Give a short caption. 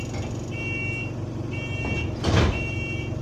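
Diesel engine of an Alexander Dennis Enviro200 single-deck bus running with a steady low rumble, heard from inside the saloon, with a few sharp knocks and rattles of the bodywork.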